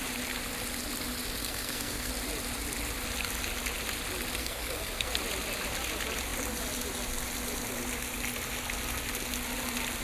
Paris, Square Alban Satragne, the fountain